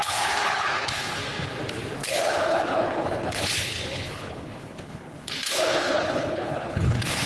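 Bamboo shinai cracking against kendo armour several times, each strike followed by a long, drawn-out kiai shout.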